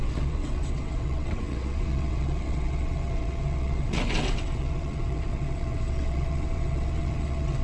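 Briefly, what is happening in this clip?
Garbage truck's diesel engine heard from inside the cab, running steadily with a thin steady whine.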